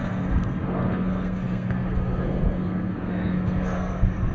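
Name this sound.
hum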